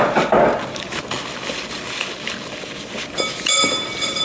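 Spoons scraping and tapping in paper food cups: two sharp knocks just after the start, light clatter, then a short ringing clink about three and a half seconds in.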